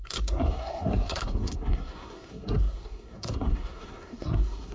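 Semi truck's windshield wipers running: a steady electric motor whine with a low thump roughly once a second as the blades sweep across the glass, and a few sharp clicks from the stalk switch. The wipers work even though the dash is showing a wiper relay malfunction code.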